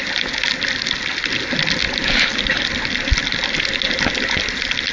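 Underwater ambience over a reef: a steady crackling hiss with many tiny scattered clicks and a few stronger knocks, heard underwater.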